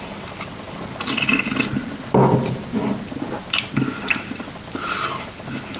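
A person sipping and swallowing beer, followed by soft wet mouth sounds as he tastes it. One sharper knock comes about two seconds in.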